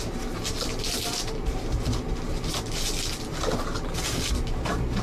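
Foil trading-card packs crinkling and a cardboard hobby box rustling as packs are pulled out of the box by hand, with a sharp knock near the end.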